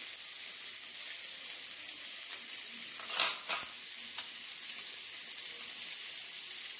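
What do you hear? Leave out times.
Small onions (shallots) frying in oil in a pan, a steady sizzle.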